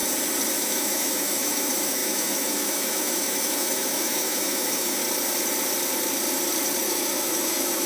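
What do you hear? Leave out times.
Refrigerant recovery machine running steadily with an even motor and compressor hum, pulling freon out of a refrigerator's sealed system into the recovery tank as the low side is drawn down toward zero pressure.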